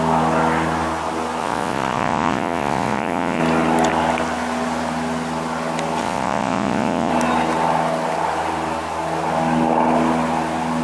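A steady low mechanical drone: a hum with evenly spaced overtones, swelling slightly about nine and a half seconds in.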